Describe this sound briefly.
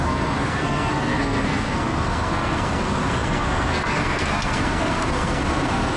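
Indoor shopping-mall ambience: a steady low rumble of background noise.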